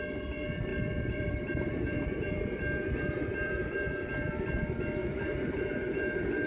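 Adelaide Metro 4000 class electric multiple unit running away along the platform: a steady whine of several high tones from its electric drive over the rumble of the wheels on the rails.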